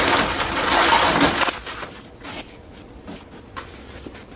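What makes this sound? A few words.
plastic bag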